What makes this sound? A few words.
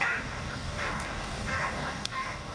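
dog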